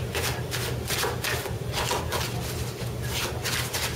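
A deck of playing cards being shuffled by hand: a quiet, quick run of soft flicks as the cards slide off one another.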